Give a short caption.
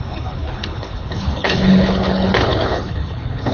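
Epson L5190 inkjet printer mechanism running: short runs of motor whirring with clicks in between as the printhead carriage moves.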